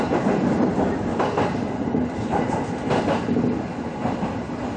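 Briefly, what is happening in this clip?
A 209 series electric train braking into a station and drawing to a stop. The wheels click over rail joints and points, the clicks spacing out, while the running noise fades steadily.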